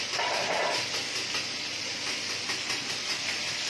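Battered fish deep-frying in a pan of hot oil, sizzling steadily.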